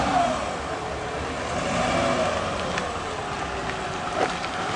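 A motor vehicle engine running, its pitch slowly falling over about four seconds, with a few light clicks near the end.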